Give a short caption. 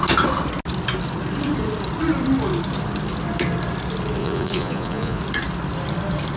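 Chicken pieces cooking on a wire grill basket over glowing charcoal: irregular small crackles and pops over a low steady hiss.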